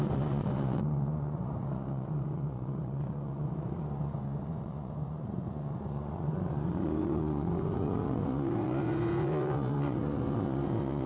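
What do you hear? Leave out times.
Motorcycle engine accelerating.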